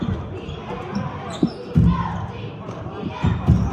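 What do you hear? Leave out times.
A basketball dribbled on a hardwood gym floor, giving repeated short thuds, over the voices of players and spectators echoing in a large gym.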